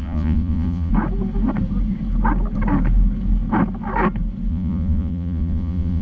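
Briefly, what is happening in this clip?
4x4 off-road vehicle driving slowly along a gravel forest track: a steady low rumble of engine and tyres, picked up by a camera on the bonnet.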